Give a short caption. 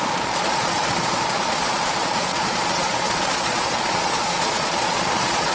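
Rain falling on a car's roof and windows, heard from inside the car: a steady, dense patter of drops.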